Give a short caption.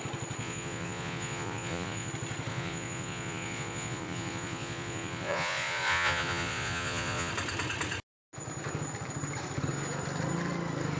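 A motorcycle engine running steadily.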